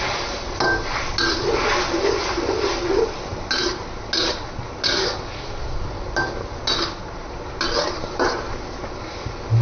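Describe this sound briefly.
Metal spatula scraping and clinking against a steel wok as eggplant pieces are stirred in a thin tamarind sauce, over the steady sizzle of the cooking pan.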